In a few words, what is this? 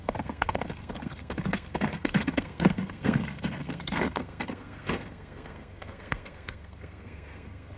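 gunshot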